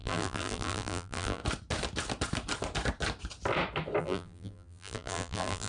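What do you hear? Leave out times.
A deck of oracle cards being shuffled by hand.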